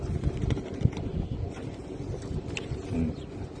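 A banknote fed into a payment kiosk's bill acceptor and drawn in, with a few faint clicks over steady outdoor background noise.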